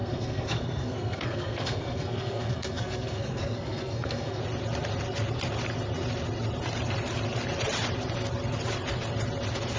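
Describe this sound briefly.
Occasional knocks and scrapes of cooking utensils stirring vegetables in a stone-coated frying pan, over a steady low hum.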